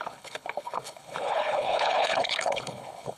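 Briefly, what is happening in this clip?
Sea water splashing and sloshing close by as a surfboard is paddled by hand.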